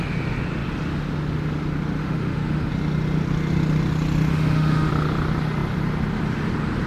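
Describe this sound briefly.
Motorcycle engine running at a steady cruise, heard from the rider's own bike with road and wind noise.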